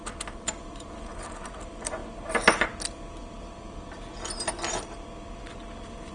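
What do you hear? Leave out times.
Small loose metal parts, screws and pins, clinking and rattling as they are handled, in four short bursts.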